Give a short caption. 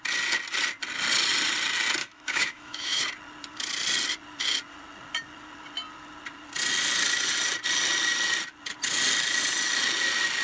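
A hand-held turning tool cutting a spinning old pine blank on a wood lathe: a rough scraping hiss that breaks off briefly many times as the tool lifts from the wood, over a steady hum from the lathe.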